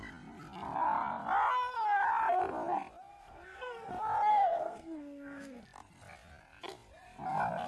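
Animal calls in several loud bursts, their pitch sliding up and down, with quieter gaps between.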